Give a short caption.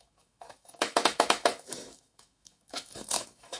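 Clear plastic film wrapped around a handheld UV curing lamp crinkling as the lamp is handled and moved, in uneven spells of crackles.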